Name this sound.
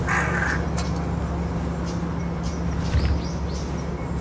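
crow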